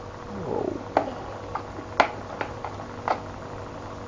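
Plastic clicks and knocks from handling a toy drone's hard-plastic radio transmitter, a few sharp clicks about a second apart, over a steady low hum.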